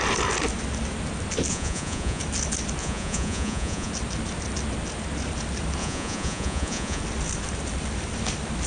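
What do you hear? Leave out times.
A Syrian hamster gnawing and chewing a crisp bok choy stem.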